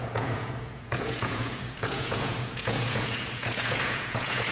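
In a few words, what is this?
percussion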